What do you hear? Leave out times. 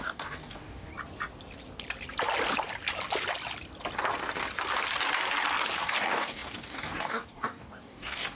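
Farm poultry calling over and over in short, honking calls.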